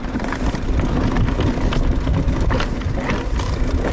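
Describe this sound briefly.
Mountain bike clicking and rattling.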